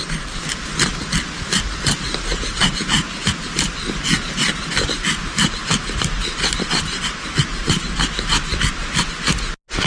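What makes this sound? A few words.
scraping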